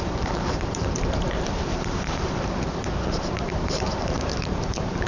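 Plastic HID kit wiring connectors being handled and pushed together, giving a scatter of small irregular clicks and rustles, with a steady low hum underneath.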